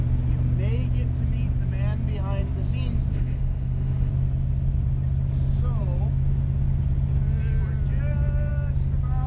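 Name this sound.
truck engine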